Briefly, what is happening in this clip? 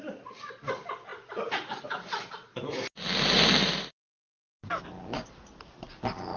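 A dog and a cat scuffling, with short, irregular dog sounds.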